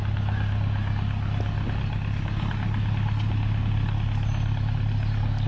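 A motor running steadily with an unchanging low hum and a noisy rush above it.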